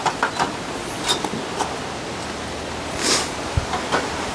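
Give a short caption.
Scattered light clicks and taps of sheet metal as the casing and top filler plate of an A-frame evaporator coil are handled and fitted, over a steady background hiss.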